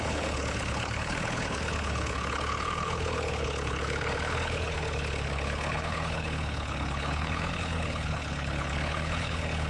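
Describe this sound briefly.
Nuffield tractor's four-cylinder diesel engine idling steadily.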